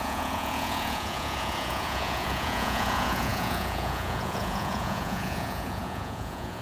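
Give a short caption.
Boeing 787 Dreamliner's jet engines running as the airliner rolls slowly along the runway after landing.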